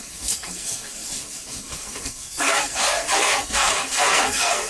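Cow being milked by hand: jets of milk squirting into a plastic bucket in a quick even rhythm of about three strokes a second, starting about two and a half seconds in.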